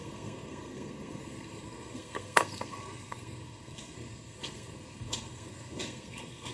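Handling clicks and taps from a motorcycle carburetor control cable and its metal end fitting as it is threaded into place, with one sharp click about two seconds in and a few fainter ones later, over a steady low hum.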